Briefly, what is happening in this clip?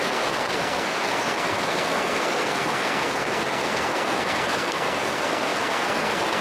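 Shallow river rapids rushing and splashing over rocks right at the microphone, a steady unbroken roar of white water.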